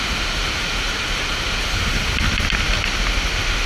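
Low, steady wind rumble on the action camera's microphone, with a quick run of four light clicks about two and a half seconds in.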